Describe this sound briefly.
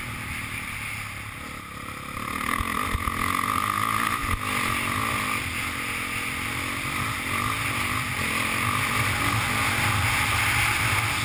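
Dirt bike engine revving hard and changing pitch as the throttle opens and closes, heard from on board the moving motocross bike.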